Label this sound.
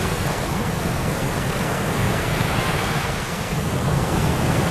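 ocean waves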